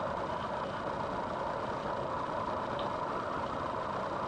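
Steady background hum with no rhythm or pitch change, and a faint short click about three seconds in; no distinct pumping or grease sound stands out.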